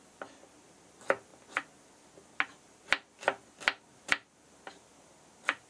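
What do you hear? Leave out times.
Kitchen knife chopping on a wooden cutting board. First come separate sharp chops through garlic cloves.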